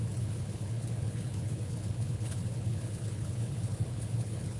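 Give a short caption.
Ground meat frying in a stainless steel pan, a steady sizzling crackle over a low hum.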